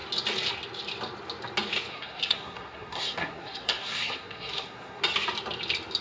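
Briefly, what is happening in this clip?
Metal spatula scraping a wok and tossing dry, crisp fried shredded-potato sticks with peanuts, a crunchy rustling broken by irregular scrapes and taps against the pan.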